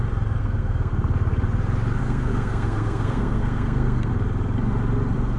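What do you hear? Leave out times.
Bajaj Dominar 400's single-cylinder engine running steadily while the motorcycle is ridden over a rough, broken road, its note rising and falling a few times with the throttle.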